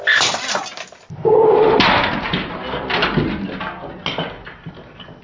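A sharp hit, then about a second later a loud crash as the plastic Goldair CR4 alarm clock radio breaks apart, its pieces clattering and rattling to a stop over the next couple of seconds.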